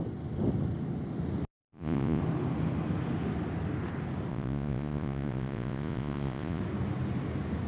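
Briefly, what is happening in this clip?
Busy road traffic of motorcycles and cars running through a concrete underpass: a steady mix of small engines and tyre noise.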